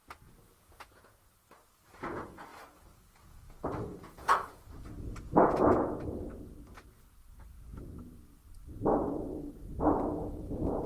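A thin sheet of metal flexed and shaken by hand as a thunder sheet, giving irregular wobbling, rumbling swells. A few faint rattles at first, then the swells grow louder and come closer together in the last few seconds.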